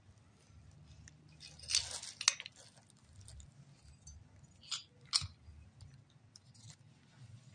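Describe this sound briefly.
Short, scattered rustles and scrapes of hands handling painted metal tealight holders and tealight candles on a towel, about eight brief sounds.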